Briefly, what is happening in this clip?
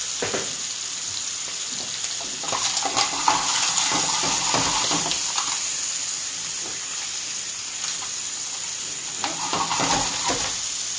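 Mussels frying in a pan of oil and soffritto, a steady sizzle, with the shells clicking and knocking as tongs stir and turn them.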